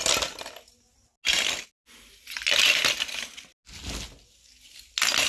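Lumps of wood charcoal crunching and clattering as they are taken by hand from a sack and dropped into a plastic basket. There are about five separate handfuls, the loudest about three seconds in.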